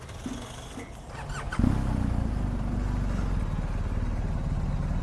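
BMW GS motorcycle's boxer-twin engine starting a little under two seconds in and settling into a steady idle.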